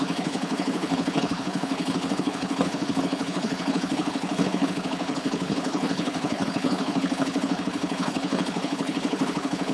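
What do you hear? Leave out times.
Motorcycle engine idling steadily, warmed up after a long run.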